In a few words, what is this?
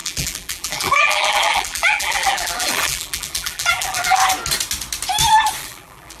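dog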